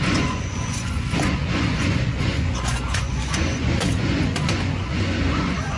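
Knife and cleaver working a peeled tuber on a woven bamboo tray: a few light knocks, with one sharp chop about three and a half seconds in as the loudest sound.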